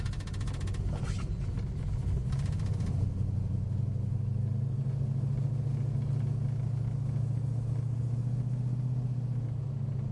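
Classic car's engine heard from inside its cabin while driving slowly: a steady low drone that rises a little about three and a half seconds in as the car pulls ahead, holds, then eases off near the end.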